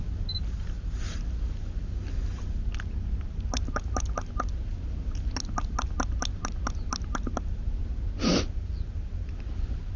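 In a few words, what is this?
camera shutter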